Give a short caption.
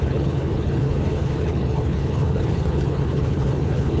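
Helicopter in flight, a loud, steady engine and rotor drone that does not change.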